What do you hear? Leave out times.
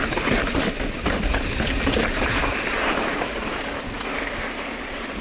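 Mountain bike riding over rocky trail: tyres crunching on rock and gravel with the bike rattling and clattering over the bumps, and wind rumbling on the microphone.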